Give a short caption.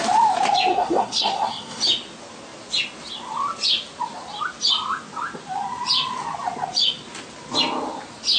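Hens clucking and calling in irregular bouts, with a quick run of clucks and some longer drawn-out calls.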